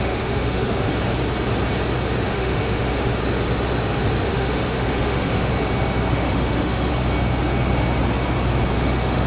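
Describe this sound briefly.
45 mm monolayer plastic film blowing machine running in production: a steady rush of air and machinery hum, with several steady high whining tones over it.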